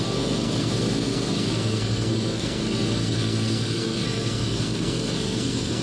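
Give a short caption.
Zero-turn lawn mower engine running steadily with a strong low hum.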